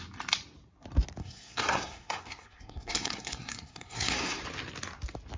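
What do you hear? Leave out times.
Handling noise as the filming phone is picked up and carried: irregular clicks, knocks and rustling with a few dull thumps.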